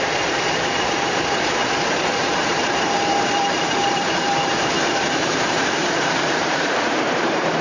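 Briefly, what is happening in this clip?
Class 50 diesel locomotive 50033, with its English Electric 16-cylinder engine, passing close by at the head of a passenger train.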